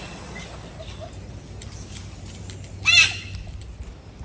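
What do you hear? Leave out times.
Black-tailed prairie dogs barking.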